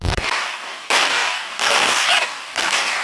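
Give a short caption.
Aerial fireworks going off: a quick series of about five loud bangs, each trailing off in a hiss.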